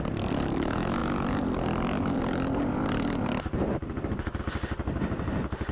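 Honda XR600's single-cylinder four-stroke engine running hard under load, then about three and a half seconds in the revs drop and it chugs at low speed with distinct, separate firing pulses. The rider says the bike is backfiring and suspects dirt in the carburettor or a loose main jet.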